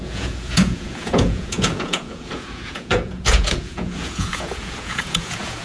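Hotel room door being opened and pulled shut: a string of clicks and knocks from the lever handle, latch and door, the sharpest about half a second in and again about five seconds in.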